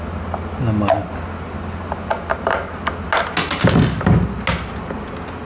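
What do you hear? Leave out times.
A two-prong screwdriver clicking and scraping in the screws of a plastic electric kettle base as they are undone, with sharp knocks from the plastic body being handled.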